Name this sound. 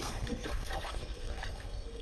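splash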